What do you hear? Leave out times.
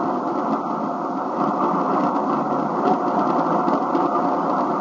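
HF-235 shortwave communications receiver tuned to 5985 kHz, giving a weak, noisy AM signal: a steady rush of static and fading with faint tones buried in it. It sounds narrow and muffled, with nothing in the treble.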